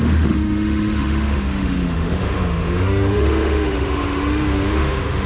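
Side-by-side UTV engine running under throttle as the machine climbs a rock ledge; its pitch dips about two seconds in, then rises and holds.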